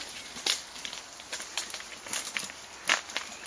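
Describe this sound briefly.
Mountain bike coming down a rocky dirt trail: tyres rolling and crunching over stones and roots, with scattered knocks and clatters as the bike rattles over rock.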